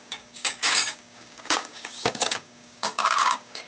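Cutlery and dishes clinking and knocking in a series of separate sharp clicks, with short rustles of handling in between.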